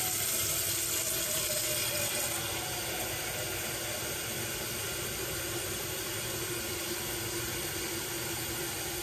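Kitchen tap running steadily into a cooking pot as it fills with water for rice, with a faint tone sliding slowly downward under the rush. The flow stops abruptly at the end.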